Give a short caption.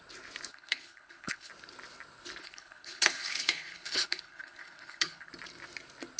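Cut fruit being stirred in a stainless steel pot, a spoon scraping and knocking against the metal in several bursts.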